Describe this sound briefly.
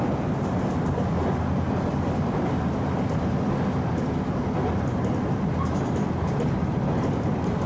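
Running noise of a Nankai 2300 series electric train, heard from inside the car while it moves: a loud, steady rush of wheels on rail and motor noise.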